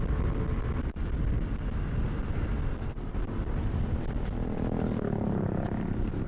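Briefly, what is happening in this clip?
Yamaha NMAX scooter ridden at speed: steady wind rush over the microphone with the engine's drone underneath, its pitch rising and falling a few times.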